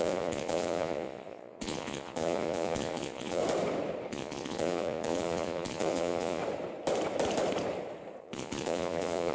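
Aerial fireworks shots bursting overhead one after another, about a dozen loud bangs roughly a second apart, some in quick pairs, each fading out over about a second.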